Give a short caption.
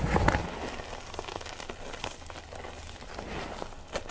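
Hands crushing and crumbling reformed gym chalk (magnesium carbonate) chunks in a pile of loose powder: a dense, continuous soft crackle of small crunches with the hiss of sifting powder.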